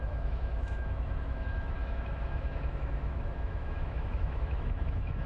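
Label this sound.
diesel locomotive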